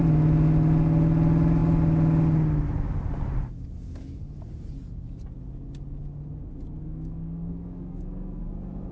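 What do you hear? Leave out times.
Ford F-150's 5.0L V8 through a Flowmaster Force II single side exit cat-back exhaust with a 70 Series muffler, pulling through the gears with a rumble.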